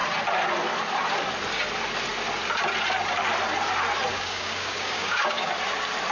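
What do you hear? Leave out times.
Metal ladle stirring thick dal in a large metal cooking pot.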